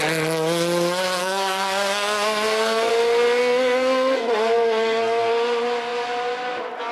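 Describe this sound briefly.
Race car engine at full throttle on a hill climb, revving up through the gears and dropping back between bends, its pitch climbing and falling with each shift.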